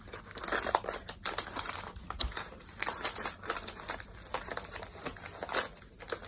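Plastic toy packaging crinkling and rustling as it is handled and opened, a run of faint, irregular crackles.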